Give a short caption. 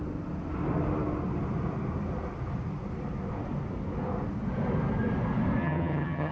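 Wind buffeting the microphone.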